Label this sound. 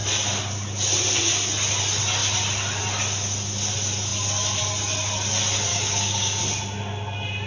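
water sprayer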